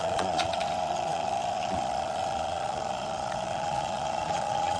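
Steady mechanical drone of a machine running, with a few light clicks in the first second.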